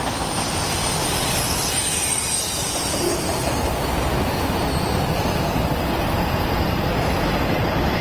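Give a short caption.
Freight train of autorack cars rolling past close by: a steady rumble of steel wheels on the rails, with high wheel squeal coming and going several times.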